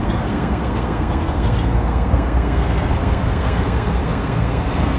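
Marker squeaking on a whiteboard in short strokes during the first two seconds as words are written, then a steady low background hum.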